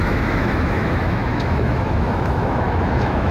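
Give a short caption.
Steady low rumble of vehicles, with no distinct events.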